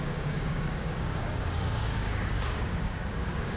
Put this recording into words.
Traditional temple festivals, Firecrackers